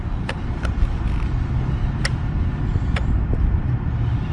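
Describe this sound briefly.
Small dual electric motors of a 1/20-scale RC rock-crawler truck running as it drives over grass: a steady whirring rush with occasional sharp clicks. Ends abruptly.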